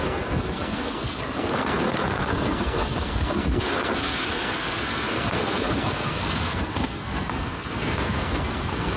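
Strong wind gusting over the microphone, with sharp buffeting in the loudest gusts about two to four seconds in.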